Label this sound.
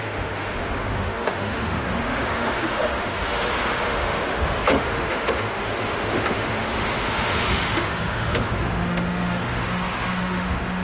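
car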